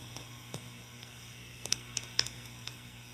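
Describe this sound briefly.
Low steady hum of room or recording-device background.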